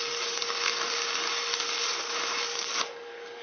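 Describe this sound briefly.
Electric arc welding a small steel cutter into a flat steel bar.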